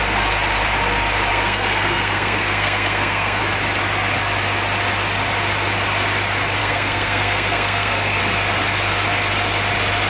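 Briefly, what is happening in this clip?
Watercolor pen assembling machine running: its vibratory bowl feeders give a steady low hum while the pen barrels inside them rattle, over a constant mechanical hiss.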